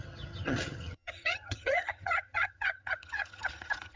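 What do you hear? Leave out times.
Low steady background with one brief knock.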